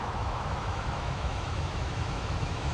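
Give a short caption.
Boeing 787-9 jetliner's Rolls-Royce Trent 1000 turbofans running as it taxis onto the runway.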